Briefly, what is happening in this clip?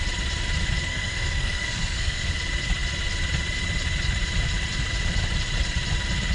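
MH-60 Jayhawk helicopter in flight, heard from inside its cabin with the side door open: a steady, loud drone of twin turboshaft engines and rotors, with a heavy low rumble, a steady high-pitched whine and a rushing noise.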